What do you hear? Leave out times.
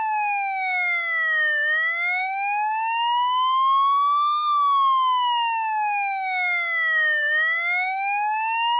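Police motorcycle siren sounding a slow wail.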